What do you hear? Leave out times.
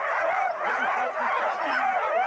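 Many harnessed sled dogs of husky type barking and yelping all at once in a dense, continuous din. This is the eager noise of teams waiting at a race start.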